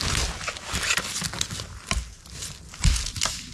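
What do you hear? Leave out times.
Irregular series of about eight sharp snaps and knocks.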